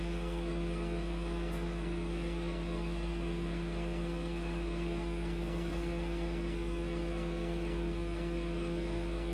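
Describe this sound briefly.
A city transit bus's engine drone heard from inside the cabin.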